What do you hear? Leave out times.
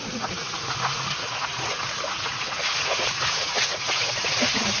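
Fish frying in hot oil in a steel wok over a wood fire: a steady sizzle with a few light clinks of a metal ladle.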